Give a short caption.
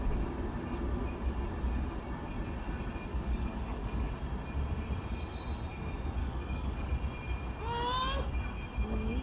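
VR InterCity 2 double-decker train approaching, a steady low rumble of wheels on rail.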